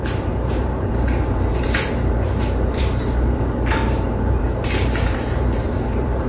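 Eggs being cracked and separated by hand: light, sparse clicks and taps of eggshell, about one a second, over a steady low hum.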